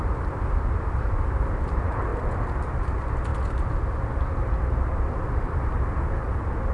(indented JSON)
{
  "title": "Weetfeld, Hamm, Germany - Lanfermannweg",
  "date": "2014-11-23 17:37:00",
  "description": "quiet autumn fields, air traffic, the motorway about 1 km away…\nstille Herbstfelder, Flugverkehr, noch etwa 1km bis zur Autobahn…\nBefore due to meet some representatives of an environmental activist organization in Weetfeld, I’m out exploring the terrain, listening, taking some pictures…\nEin paar Tage vor einem Treffen mit Vertretern der “Bürgergemeinschaft gegen die Zerstörung der Weetfelder Landschaft”, fahre ich raus, erkunde etwas das Terrain, höre zu, mache ein paar Fotos…\n“Citisen Association Against the Destruction of the Environment”\n(Bürgergemeinschaft gegen die Zerstörung der Weetfelder Landschaft)",
  "latitude": "51.63",
  "longitude": "7.79",
  "altitude": "70",
  "timezone": "Europe/Berlin"
}